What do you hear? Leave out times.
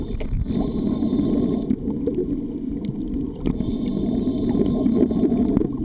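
Muffled underwater sound picked up by a submerged camera.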